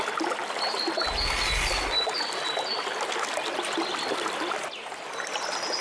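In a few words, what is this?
birdsong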